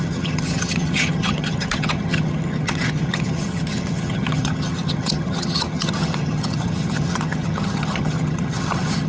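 Soft plastic rustles and small sharp clicks as photo cards and a paper bookmark are slid into and handled in clear plastic binder sleeves, over a steady low hum.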